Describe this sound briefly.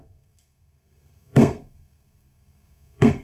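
Tack hammer striking wet acrylic paint on a hard painting panel: four sharp, separate taps at uneven intervals.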